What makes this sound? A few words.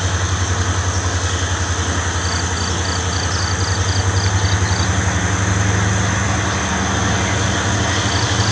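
diesel locomotive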